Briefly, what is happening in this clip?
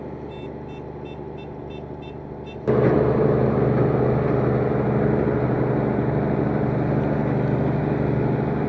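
Steady hum of the diesel locomotive and rail transporter hauling the Proton-M rocket along the track.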